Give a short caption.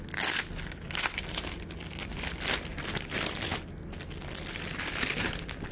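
Plastic packaging bags crinkling and rustling as they are handled and pulled open, in uneven bursts.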